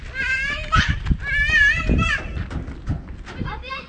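A young child's high, wavering voice: two drawn-out warbling 'aaa' calls, the second just after the middle, then shorter high calls near the end. Dull low thumps run underneath.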